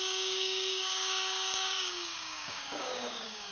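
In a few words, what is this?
rotary tool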